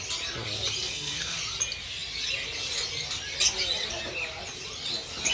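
Many caged songbirds chirping and calling at once, scattered short high notes, with a couple of short arched calls near the end and faint voices in the background.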